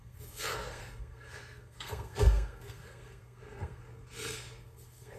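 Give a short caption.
A man breathing hard after a set of push-ups, with a few heavy exhales.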